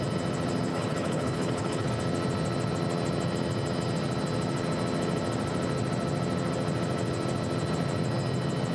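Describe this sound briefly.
Helicopter in steady flight: a constant engine and rotor drone with several held higher tones above it, unchanging throughout.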